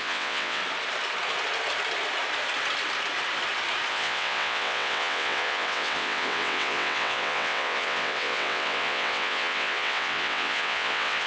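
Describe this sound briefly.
A train running at speed on rails.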